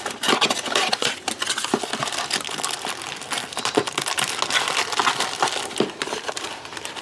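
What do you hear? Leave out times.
Crinkling plastic and bubble-wrap packaging and a cardboard box being handled and opened by hand, with dense irregular crackles and light clicks.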